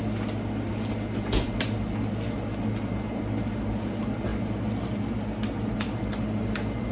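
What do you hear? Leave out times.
Kitchen room tone: a steady low hum, with a few light pops and ticks from a pot of rice and sausage simmering on a gas burner.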